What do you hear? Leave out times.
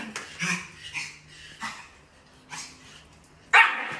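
Small white dog barking: a string of short, sharp barks with pauses between them.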